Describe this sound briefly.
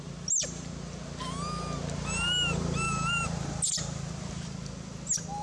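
Long-tailed macaques calling: short wavering squeaks and coos scattered irregularly, with a few very brief sharp high chirps as the loudest sounds.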